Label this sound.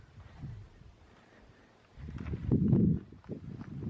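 footsteps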